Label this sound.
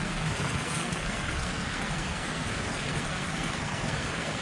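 ambient noise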